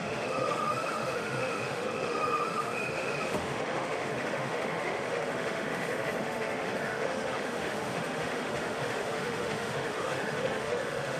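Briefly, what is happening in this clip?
Heavy lathe turning a grade 5 titanium forging while a trepanning tool bores through it with coolant flowing: a loud, steady machining noise.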